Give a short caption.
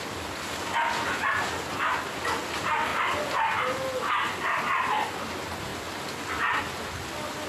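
Steady rain falling.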